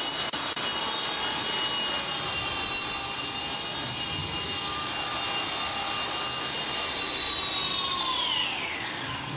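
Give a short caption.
Small electric RC helicopter hovering, its motor and rotors giving a steady high-pitched whine.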